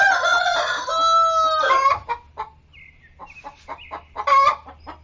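A rooster crows once, a long held call of about two seconds at the start. It is followed by scattered short clucks from the chickens and one brief loud call near the end.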